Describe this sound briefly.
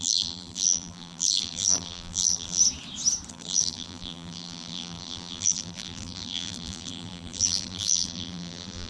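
House sparrows chirping: short, high chirps in quick runs of several, repeating on and off throughout.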